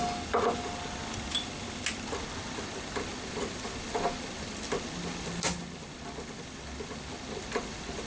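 Screwdriver working the small screws of a Taylor acoustic guitar's truss rod cover on the headstock: scattered small clicks and taps, with one sharp click about five and a half seconds in.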